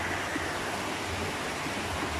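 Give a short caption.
Steady rushing noise with an uneven low rumble underneath.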